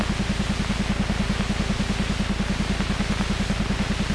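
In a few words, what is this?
motor car engine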